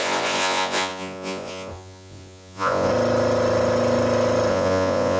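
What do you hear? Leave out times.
Woodworking power tools working in separate bursts.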